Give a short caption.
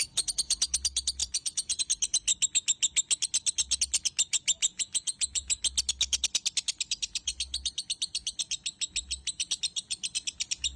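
Fischer's lovebird singing a long, unbroken 'ngekek'.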